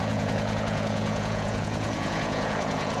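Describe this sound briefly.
Bell UH-1H Iroquois 'Huey' helicopter flying, its two-bladed main rotor beating rapidly and evenly over a steady turbine engine hum.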